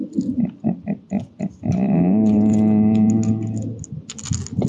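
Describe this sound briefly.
Scattered clicks and light knocks of a fishing rod and its line, ring and float being handled close to the microphone.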